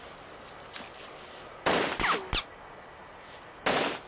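Gunshot-like bangs: a cluster of sharp bangs about two seconds in, with a steeply falling cry among them, and another bang near the end.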